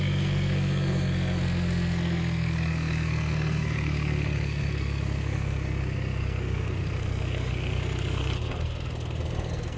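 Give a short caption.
John Deere 5050D tractor's three-cylinder diesel engine working under load as it drags an implement through sandy soil.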